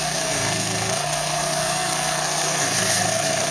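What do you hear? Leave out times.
Steady roar of a portable butane cassette stove's burner heating a pot of instant noodles, with a low steady hum underneath.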